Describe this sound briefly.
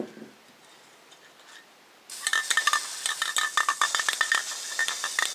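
Aerosol spray paint can spraying.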